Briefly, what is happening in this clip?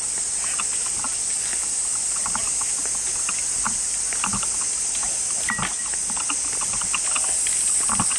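Outdoor night ambience: a steady high-pitched hiss with scattered short knocks and clatter.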